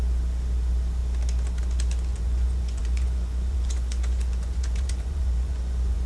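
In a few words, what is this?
keyboard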